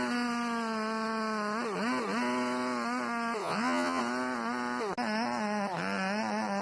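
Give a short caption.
Large gasoline chainsaw with a long bar cutting into a thick tree trunk.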